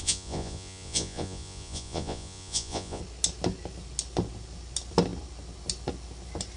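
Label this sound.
metal cutter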